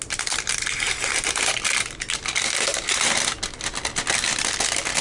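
Pin packaging crinkling and rustling as it is handled, a dense, irregular run of small crackles and clicks, with one sharper crack about two and a half seconds in.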